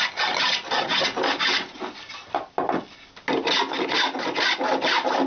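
Spokeshave shaving the handle of an ash hurley by hand: quick, repeated scraping strokes of the blade across the wood, with a pause of about a second in the middle. This is the hand-finishing stage that sets the hurl's shape and balance.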